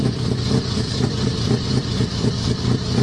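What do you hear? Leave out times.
Scania R620 truck's V8 diesel engine being revved hard and held at high revs, loud and steady throughout.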